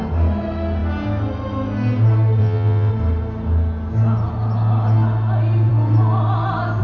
Behind the main stge of the Cluj City festivial Cilele 2014.
The sound of a traditional folklore band playing.
international city scapes - field recordings and social ambiences
Cluj-Napoca, Romania